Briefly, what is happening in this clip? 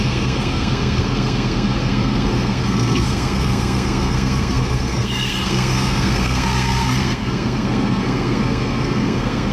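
Several tractor diesel engines running hard together as a chain of Swaraj and Mahindra tractors pulls a stuck, loaded trolley through wet sand.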